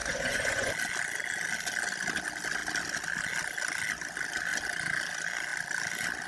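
Electric hand mixer running, its beaters whirring through brownie batter as eggs are beaten in; a steady whine.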